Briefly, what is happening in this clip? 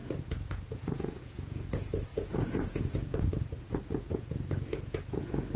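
Domestic cat purring faintly as it is stroked on its belly: a low, pulsing purr.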